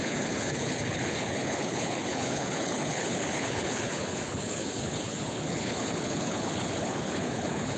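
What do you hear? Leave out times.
Surf washing onto a beach in a steady, continuous rush.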